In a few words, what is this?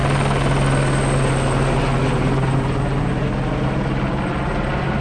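helicopter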